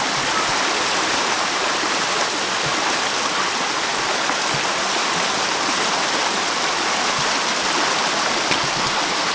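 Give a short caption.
Canyon stream water flowing steadily, an even rushing noise.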